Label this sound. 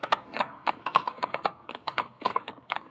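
horse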